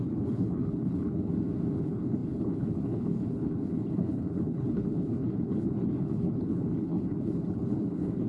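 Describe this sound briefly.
Steady cabin noise inside a Boeing 737-700 on descent: its CFM56-7B turbofan engines and the rush of air over the fuselage make an even low roar with a steady hum, unchanging throughout.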